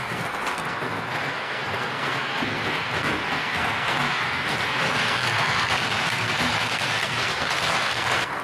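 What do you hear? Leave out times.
OO gauge model trains running on the track: a steady rattle of small wheels over the rails.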